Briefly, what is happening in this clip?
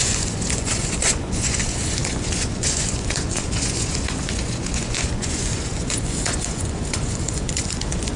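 Pink plastic bubble wrap crinkling and rustling as it is pulled off a small model train locomotive by hand, with tape being peeled away. Many small crackles and clicks run throughout.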